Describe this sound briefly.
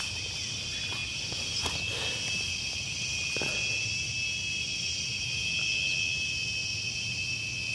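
Steady, high-pitched insect chorus, a continuous shrill trill, with a few faint scattered knocks and rustles underneath.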